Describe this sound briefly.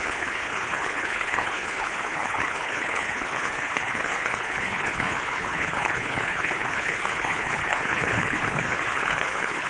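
Heavy tropical downpour falling steadily onto flooded garden water and leaves, a constant, even hiss of rain.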